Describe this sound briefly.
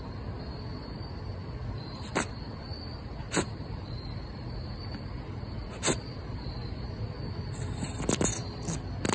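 Plastic hand sanitizer bottle being handled and squeezed.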